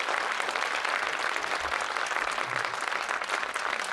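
An audience applauding: many hands clapping at once.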